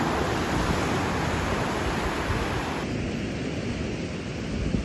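Surf on a Lake Michigan beach: a steady wash of breaking waves, with wind rumbling on the microphone. About three seconds in, the sound becomes duller and thinner in the highs.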